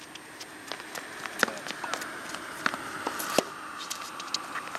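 Tennis ball struck by rackets and bouncing on a hard court during a rally: a few sharp pops, the loudest about one and a half seconds in and again at about three and a half seconds.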